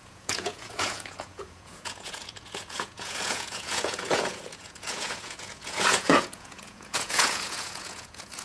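Plastic packaging crinkling and rustling in irregular bursts as a box of small junk-drawer odds and ends is rummaged through by hand; the loudest crinkles come about five and a half and seven seconds in.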